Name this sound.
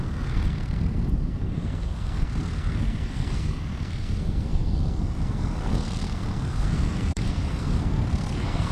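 propeller aircraft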